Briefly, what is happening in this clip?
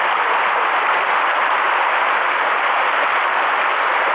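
Steady rushing of a mountain stream spilling over a small rocky cascade, an even water noise that holds level throughout.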